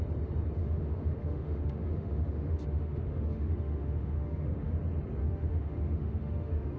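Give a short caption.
Steady cabin noise in an Airbus A320 climbing out after takeoff: a deep, even drone of the jet engines and airflow past the fuselage, heard from a seat over the wing.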